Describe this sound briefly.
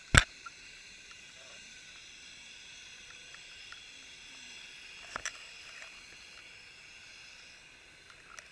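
Underwater recording: a steady hiss broken by a few sharp clicks and knocks.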